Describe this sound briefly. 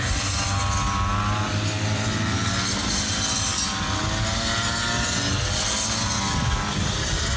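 Two-stroke brush cutter used to cut rice stalks, its engine revving up and down over and over as the operator sweeps through the crop.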